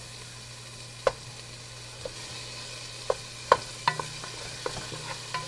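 A wooden spoon stirring and mashing tomatoes, garlic and onion in a pan, with irregular knocks and scrapes of the spoon against the pan over a steady sizzle of frying, the loudest knock a little past halfway.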